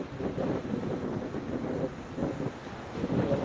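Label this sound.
wind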